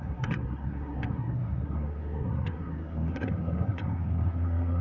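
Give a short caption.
A motor vehicle's engine running with a steady low rumble.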